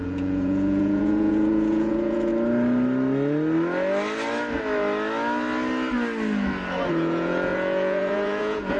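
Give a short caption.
Ferrari Mondial 3.2's V8, through a custom exhaust, heard from inside the cabin as the car accelerates.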